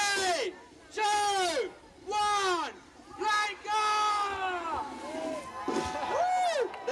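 A run of loud, drawn-out shouted cries, about eight in all, one voice at a time, each rising and then falling in pitch: pirate-style yelling.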